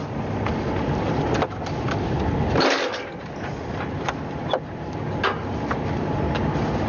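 Steady wind and boat noise on a sailboat's deck, with a few scattered sharp clicks and knocks of lines and deck hardware being handled, and a brief louder rush about two and a half seconds in.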